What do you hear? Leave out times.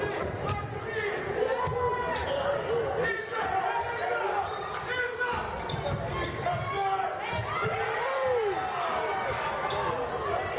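A basketball bouncing on a hardwood gym floor during play, with spectators' voices throughout in a large, echoing gym.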